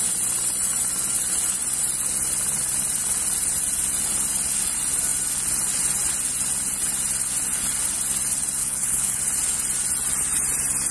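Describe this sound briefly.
Helicopter's turbine engine and rotor running steadily while the helicopter sits on the ground: a constant high whine over an even low hum.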